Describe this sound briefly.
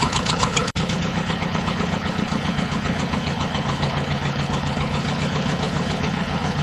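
Fishing boat's engine idling steadily with a fast, even pulse.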